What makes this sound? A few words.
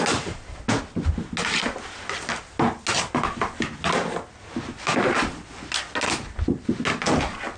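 hockey sticks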